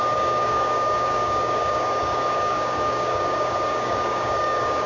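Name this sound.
potter's wheel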